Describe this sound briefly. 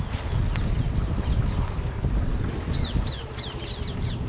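Wind buffeting an action-camera microphone on a moving bicycle, a steady low rumble.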